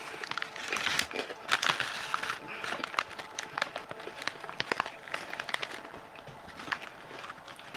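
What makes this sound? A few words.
chip crunching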